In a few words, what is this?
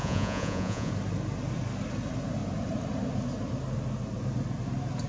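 engine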